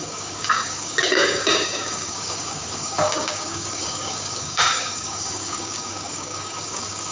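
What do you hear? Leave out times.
Wooden spatula knocking and scraping against an aluminium pan of sautéing chopped onions, over a faint steady sizzle. Scattered single knocks.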